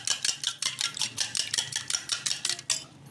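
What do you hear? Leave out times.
A raw egg being beaten with a metal spoon in a small stainless steel bowl.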